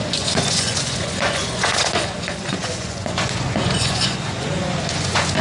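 Moist kitchen-waste compost being tipped out of a plastic pot onto a concrete floor: a steady rustle of spilling soil broken by irregular sharp taps and clatter as clumps and grit land and the pot knocks.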